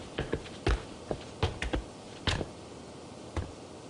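Footsteps on a stone floor: a string of irregular sharp taps, bunched in the first three seconds and sparser near the end.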